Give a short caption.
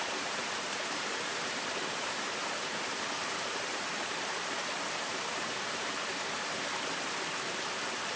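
Small stream cascading over rocks, a steady rush of water with no change in level.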